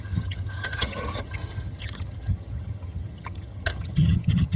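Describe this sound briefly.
Metal ladle scooping soup from an aluminium pot and pouring it into a steel bowl: liquid splashing and pouring, with repeated clinks of the ladle against the metal rims.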